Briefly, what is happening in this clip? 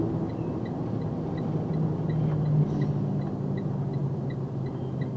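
Box truck's engine and road noise heard inside the cab as the truck slows.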